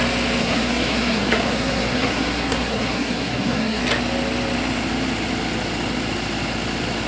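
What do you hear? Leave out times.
Caterpillar 311 hydraulic excavator's diesel engine running steadily.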